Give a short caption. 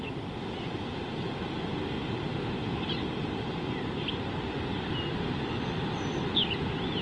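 Wild birds calling in short, sharp chirps.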